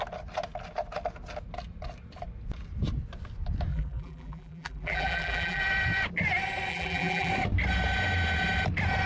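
Light metallic clicking as lug nuts are started by hand on a wheel stud. About four and a half seconds in, a cordless impact wrench starts spinning the lug nuts down with a loud steady whine, stopping briefly between nuts three times.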